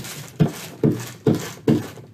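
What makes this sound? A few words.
plastic bag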